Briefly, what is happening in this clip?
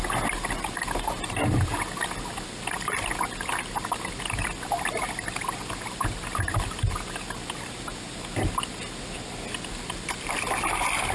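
Lake water lapping and splashing against a kayak's hull as it moves through light chop, with irregular small slaps.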